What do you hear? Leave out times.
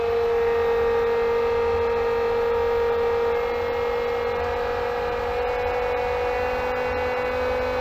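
Pentair SuperFlo 1.5 hp variable-speed pool pump running near full speed.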